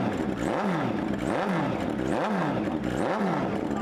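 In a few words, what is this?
motorcycle engine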